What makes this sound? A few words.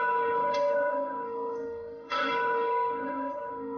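church bell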